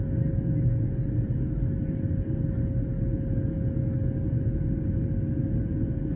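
Airliner cabin noise in flight: a steady low rumble of engines and airflow, with a constant tone running through it.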